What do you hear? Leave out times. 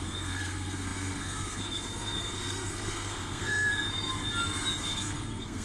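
Caterpillar hydraulic excavator travelling on its steel crawler tracks: a steady low diesel drone under high metallic squeaks from the track undercarriage.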